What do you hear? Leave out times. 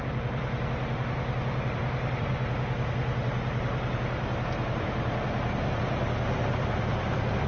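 Engine of a 60-year-old Air Force O-11A crash fire truck being started after a long lay-up.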